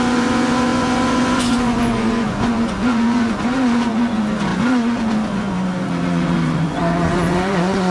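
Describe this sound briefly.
Onboard sound of a Kia GTS race car's engine at full throttle, heard from inside the cabin.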